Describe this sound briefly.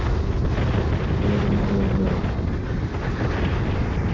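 Rental go-kart engine running at racing speed, mixed with heavy wind buffeting on the onboard microphone.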